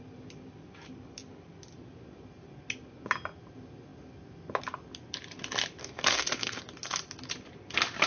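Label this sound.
candy wrapper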